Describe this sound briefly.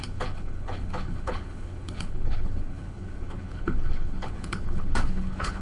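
Irregular, scattered clicks of a computer mouse as menus are clicked through, a dozen or so spread unevenly, over a steady low hum.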